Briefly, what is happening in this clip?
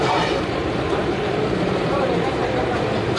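Chicken pieces bubbling and sizzling in oil and cooking water in an iron karahi over a high gas flame, a steady noise as the water cooks down into the oil.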